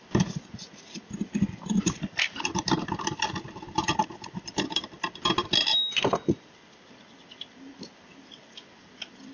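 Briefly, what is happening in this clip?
Small metal objects being handled on a hard surface: scattered sharp clicks and knocks with bursts of light clinking and rattling, separated by quiet pauses.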